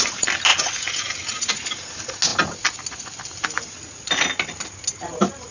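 Potato slices deep-frying in hot oil in an iron kadai, crackling with many irregular sharp pops, while a wire spider skimmer clinks and scrapes against the pan as it lifts the slices.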